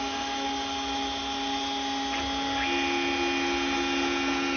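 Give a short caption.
CNC milling machine spindle running with an end mill cutting aluminium plate: a steady whine of several tones over cutting noise.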